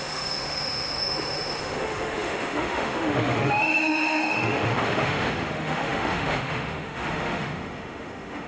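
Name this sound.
train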